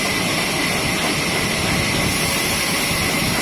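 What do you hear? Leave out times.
Horizontal band sawmill running steadily with its blade cutting a log on the rail carriage.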